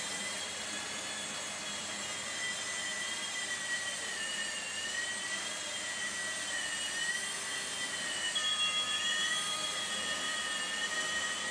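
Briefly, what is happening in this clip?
Blade mSR micro RC helicopter's small electric motors whining, the pitch wavering up and down as it flies, over the steady rush of a pedestal fan.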